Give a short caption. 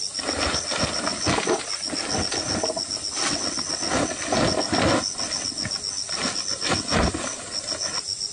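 Insects chirping in a steady, rapidly pulsing high trill, with scattered clicks and knocks.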